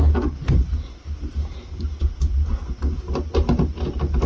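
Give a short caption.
Hand screwdriver working the Torx screws on the plastic housing of a Cisco access point: small irregular clicks and scrapes.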